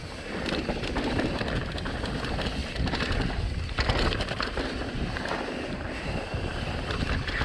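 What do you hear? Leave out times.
Mountain bike descending a rough, rocky trail: tyres grinding over dirt and stones, with a steady rattle from the bike and frequent sharp knocks from hits.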